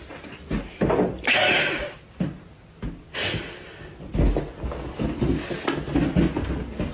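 Irregular thumps and scuffling of a cat dashing and leaping about a carpeted hallway, bumping the wall. There are two short noisy rushes about one and three seconds in.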